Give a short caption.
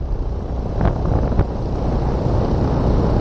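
A motor vehicle driving along, heard from on board: engine rumble mixed with road and wind noise.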